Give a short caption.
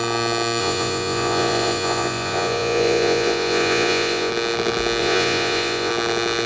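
AC TIG welding arc on an AZ92 magnesium casting, a steady buzzing hum with many evenly spaced overtones.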